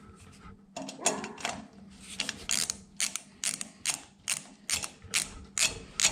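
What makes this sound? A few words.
ratcheting screwdriver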